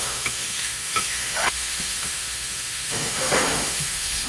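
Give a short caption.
Beef slices sizzling steadily on a hot tabletop stone grill plate, with sharp clicks and a short scrape as metal tongs turn the meat against the stone.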